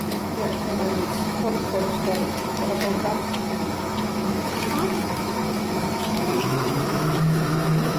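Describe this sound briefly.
Electric stand mixer running steadily as it whips egg whites for a sponge cake.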